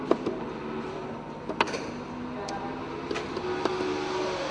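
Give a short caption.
Electric linear actuators and small motors slowly lifting hinged wooden panels: scattered sharp clicks and ticks.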